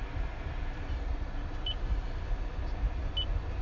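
Steady low rumble inside a car cabin, with two short high beeps from the infotainment touchscreen, about two seconds in and again near the end.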